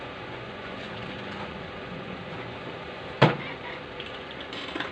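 A single sharp knock, like a hard object set down or struck on a wooden workbench, about three and a half seconds in, followed a second later by a few faint clicks, over a steady low background hum.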